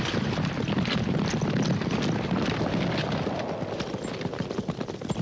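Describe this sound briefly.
Many horses galloping, a dense patter of hoofbeats.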